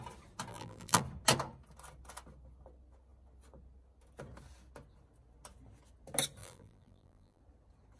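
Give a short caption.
Knocks and clicks of an aluminum dash panel being handled and pressed into place in a car's dash opening.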